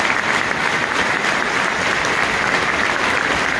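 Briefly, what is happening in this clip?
A football stadium crowd applauding steadily and without break: a period of applause held in memory of a former player.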